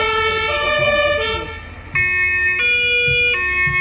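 A fire brigade vehicle's two-tone siren (German Martinshorn) sounding, alternating between a low and a high note about every three quarters of a second from about two seconds in. Before it, for about the first second and a half, a loud dense chord of several horn tones sounds and then breaks off.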